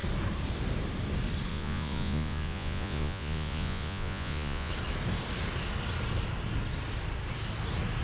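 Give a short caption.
Motorcycle engine running steadily while riding, with wind noise on the microphone.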